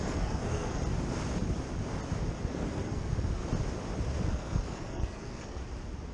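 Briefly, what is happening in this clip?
Breaking whitewater rushing and hissing around a sea kayak's bow as it surfs a wave, with wind buffeting the microphone.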